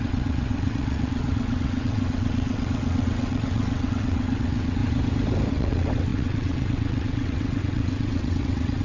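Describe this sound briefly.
Vintage tractor engine running steadily at constant speed close by, a loud even clatter that holds the same pitch throughout.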